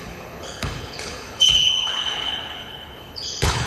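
Volleyball rally in a gym: a ball struck four times, the hits about a second apart with the hardest near the end, and high sneaker squeaks on the court floor in between, one drawn out for over a second.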